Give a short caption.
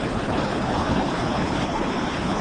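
Ocean surf washing onto a beach, a steady rushing noise that swells slightly and eases, with wind buffeting the microphone.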